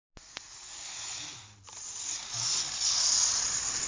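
Model train running on its track: a steady high hissing whir of the motor and wheels that grows louder from about two and a half seconds in, with a single click just after it begins.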